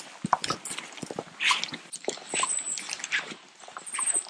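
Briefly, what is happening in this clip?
Footsteps of two people walking on a dry dirt trail strewn with twigs, grass and pine needles: an irregular run of crunches and snaps.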